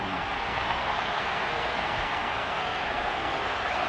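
Football stadium crowd cheering steadily after a touchdown.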